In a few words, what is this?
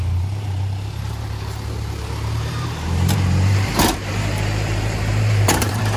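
car engine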